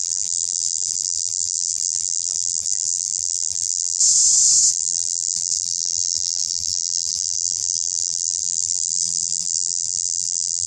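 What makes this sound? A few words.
insects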